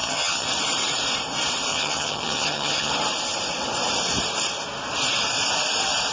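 Garden hose spray nozzle jetting water onto a metal evaporator fan shroud and fan motor: a continuous hiss of spray that holds steady throughout.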